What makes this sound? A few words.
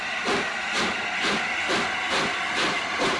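steam locomotive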